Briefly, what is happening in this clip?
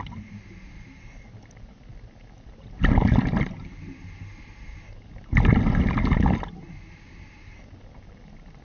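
A diver breathing underwater through diving breathing gear.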